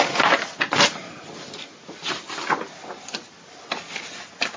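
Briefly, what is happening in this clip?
Handling noise from a phone held in the hand.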